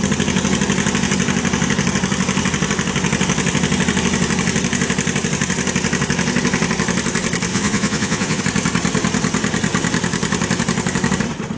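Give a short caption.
Antique John Deere tractor engine working under load, pulling steadily against a pull truck with an even, unchanging engine note.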